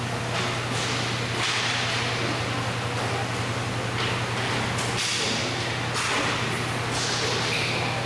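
Inline roller hockey play in a large indoor rink: sharp clacks and thuds of sticks, puck and boards, with hissing swells of skate wheels on the rink floor, over a steady low hum. It echoes as in a large hall.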